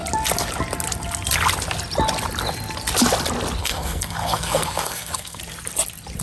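Light sloshing and splashing of a person wading in shallow muddy water with a plastic bucket, with small scattered clicks and trickles.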